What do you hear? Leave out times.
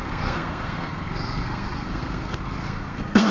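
Motorcycle engine running with road and wind noise while riding in traffic.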